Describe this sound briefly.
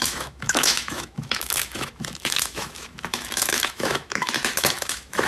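Hands squeezing, stretching and folding a thick, holdable slime, giving dense runs of sticky crackles and small pops.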